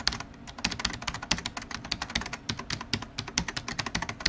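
Rapid keyboard typing clicks, several a second and uneven, keeping time with text appearing letter by letter on screen; they stop abruptly near the end.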